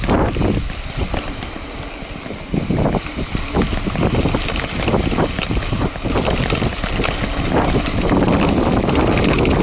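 Mountain bike riding down a loose, rocky dirt trail: wind buffeting the microphone, tyres rumbling over gravel, and irregular knocks and rattles from the bike on the bumps.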